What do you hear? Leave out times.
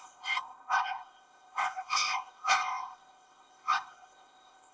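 Swan goose (Anser cygnoides) honking: about a dozen short honks at uneven intervals.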